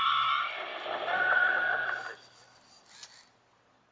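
Slightly distorted cassette audio from a Teddy Ruxpin toy's speaker: about two seconds of held, wavering tones with no words, fading out, then a short click near the end.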